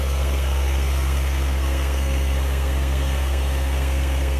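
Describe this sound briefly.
John Deere 1023E compact tractor's three-cylinder diesel engine idling steadily.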